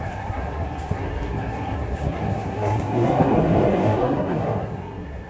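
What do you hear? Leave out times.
On-board running sound of a JR E233-6000 series motor car (MoHa E233-6001): a steady rumble of wheels on rail with a thin whine from the traction motors.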